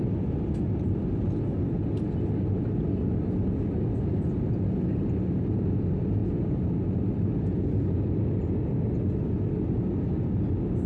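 Steady, low-pitched cabin noise of an Airbus A320 on approach, engines and airflow heard from inside the passenger cabin, with a faint hum under it.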